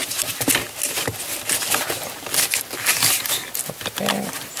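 Irregular clicks, scrapes and rubbing of hard plastic and rubber as a hand works a mass airflow sensor back into its rubber-sealed air intake duct, a tight fit.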